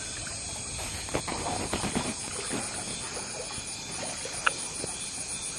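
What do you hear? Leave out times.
Water sloshing and splashing as a person wades through a shallow river.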